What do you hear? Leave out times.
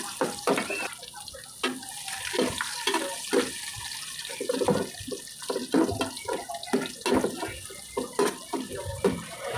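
Garlic and red onion sizzling in a hot aluminium pot, a hiss with frequent sharp crackles, and the scrapes and knocks of a spatula and ladle stirring against the pot.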